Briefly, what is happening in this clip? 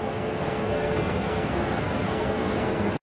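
Electric trolleybus driving past on a city street.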